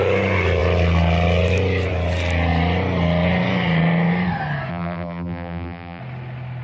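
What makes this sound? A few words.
diesel truck engine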